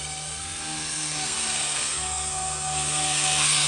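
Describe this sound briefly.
Blade 130 X micro electric RC helicopter flying: a steady whine from its motors and rotors over a high hiss. It grows steadily louder as the helicopter comes in low and close.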